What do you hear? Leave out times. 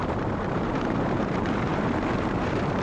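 Riding noise from a Honda ST1300 touring motorcycle on the move: a steady rush of wind on the microphone over engine and road rumble, with no change in pace.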